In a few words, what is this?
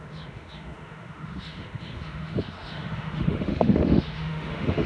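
airplane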